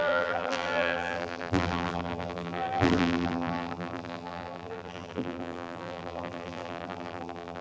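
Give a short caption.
Voices calling out across a large echoing gymnasium, with several sharp thumps of dodgeballs bouncing on the hardwood floor spread through.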